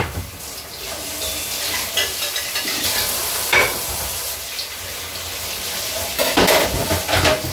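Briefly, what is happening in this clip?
Kitchen utensils clinking and knocking against pots and dishes, with a few sharp knocks over a steady hiss.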